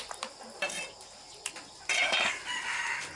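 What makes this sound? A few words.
chopping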